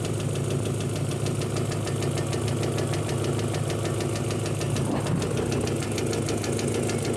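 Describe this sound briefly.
Honda H22A DOHC VTEC four-cylinder idling steadily with a rapid, even tapping. The owner traces the tap to a faulty detonation knock sensor, not to valve clearance.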